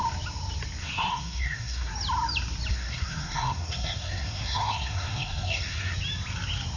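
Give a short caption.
Birds calling in the trees.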